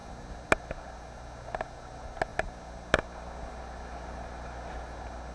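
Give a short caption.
A steady wash of seawater swirling inside a sea cave, with a handful of sharp knocks or clicks scattered through it.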